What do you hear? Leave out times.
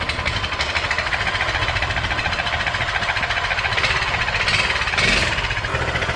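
Coleman CT200U minibike's 196cc single-cylinder engine idling steadily through its stock muffler, just after being started.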